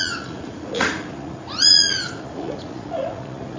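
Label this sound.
kitten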